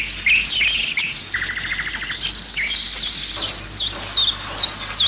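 Birds chirping: a string of short, quick chirps repeated throughout, with a brief buzzy trill about one and a half seconds in.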